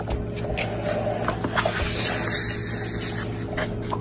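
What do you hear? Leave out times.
Chewing a mouthful of cornstarch, with scattered soft clicks and crunches, and scraping as fingers rub through loose cornstarch in a foam tray.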